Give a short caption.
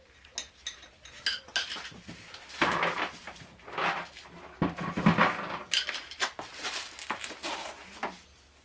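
Metal tools and small engine parts clinking and clattering as they are handled during work on a scooter's cylinder head.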